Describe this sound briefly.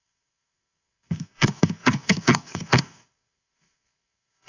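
Computer keyboard keys clacking in three quick runs of typing, each a short word of about six to eight keystrokes, with brief pauses between the runs.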